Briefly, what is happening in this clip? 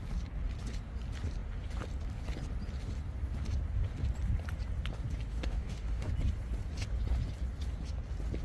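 Footsteps of a person walking along a footpath, a run of irregular light steps over a low rumble.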